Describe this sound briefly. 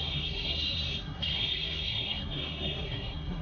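Busy city street traffic: a steady low engine rumble.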